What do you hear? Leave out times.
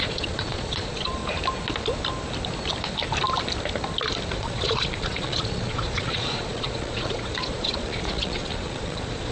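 Papillon puppies pawing at and lapping water in a glass vase: small irregular splashes and drips, coming in busy spells with quieter stretches between.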